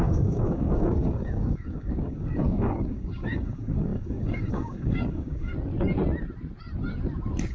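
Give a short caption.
Snow geese calling continuously in a dense chorus of honks.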